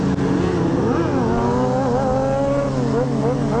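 Sportbike engines running together at speed, one rising and falling in pitch with the throttle, with quick throttle blips in the last second, over wind noise on the helmet microphone.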